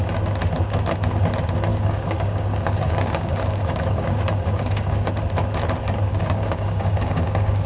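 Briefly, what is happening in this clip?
Electric meat grinder's motor running steadily with a low hum while it extrudes ground chocolate candy.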